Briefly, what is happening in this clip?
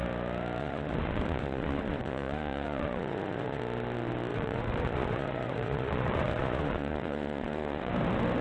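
An FPV quadcopter's brushless motors whining, their pitch gliding up and down with the throttle, heard through the onboard camera's microphone over the analog video link. A steady electrical buzz runs underneath.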